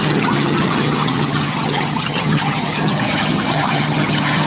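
Steady noisy wash of wind on the microphone mixed with water sloshing and lapping as water-walking balls move about the shallow pool, with a few faint knocks.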